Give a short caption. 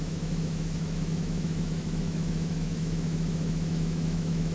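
Steady drone of a Sling 2 light aircraft's engine and propeller in cruise, heard in the cockpit as an even low hum with hiss over it.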